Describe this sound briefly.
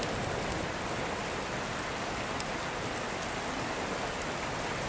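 Steady rain falling.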